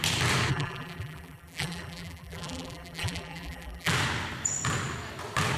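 A basketball thudding on a hardwood gym floor about five times at uneven intervals, each hit echoing on through the large hall.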